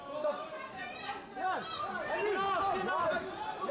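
Overlapping voices of several people talking and calling out.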